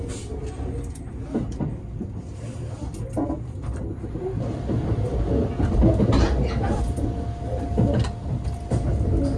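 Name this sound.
train footrest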